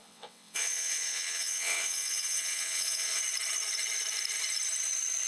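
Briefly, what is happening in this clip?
Scattered clicks and metallic rattles of bar clamps being handled and tightened on a glued wooden block.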